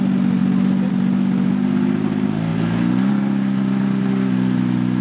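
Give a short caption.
Engine of a large-scale Extra 330SC model aerobatic plane idling steadily on the ground.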